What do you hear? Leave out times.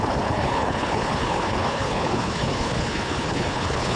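A drag car's engine idling with a few short throttle blips.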